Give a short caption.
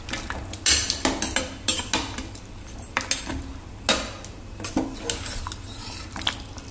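Steel spoon clinking and scraping against a stainless-steel pot as pieces of mutton in their juices are turned over.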